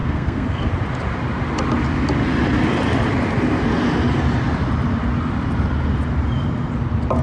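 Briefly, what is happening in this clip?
Metal clicks of an old Weiser handleset being fitted back onto a door.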